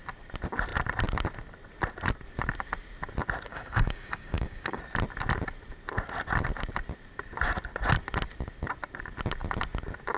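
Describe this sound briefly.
Skis scraping and hissing over packed, rutted snow on a downhill run, with frequent irregular sharp knocks and clicks throughout.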